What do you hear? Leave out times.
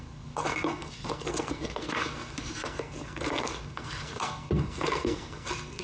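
Scattered light clicks, taps and rustles of spice containers and their lids being handled over a kitchen counter while a bowl of seasoned flour is made up, at irregular intervals over a faint low hum.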